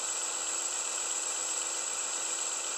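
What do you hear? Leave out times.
Sound decoder of an ESU H0-scale model of a DB class 216 diesel locomotive, playing its diesel engine running sound through the model's small loudspeaker as the locomotive drives slowly. The sound is steady.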